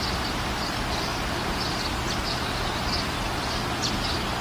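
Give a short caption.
Small birds chirping and tweeting again and again over a steady hiss of light rain.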